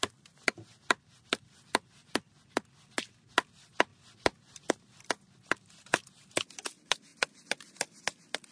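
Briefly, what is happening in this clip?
A hammer striking thick ice again and again, chipping and cracking it: a steady run of sharp hits.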